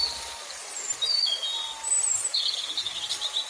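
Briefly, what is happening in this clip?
Small birds chirping and giving short whistles, some sliding downward, in several scattered bursts over the steady rush of a fast-flowing river.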